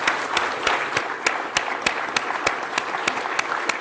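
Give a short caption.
Large audience applauding at length.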